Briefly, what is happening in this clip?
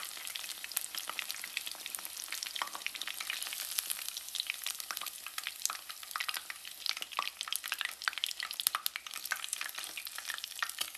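Battered tilapia fillets frying in hot oil, a dense crackling sizzle, as tongs lift the cooked pieces out of the pan.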